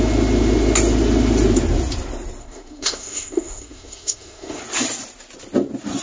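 Fiat 147 race car engine idling, heard from inside the cabin, then switched off and dying away about one and a half seconds in, with a sharp click just before. Afterwards come scattered clicks and rustling from someone moving about inside the car.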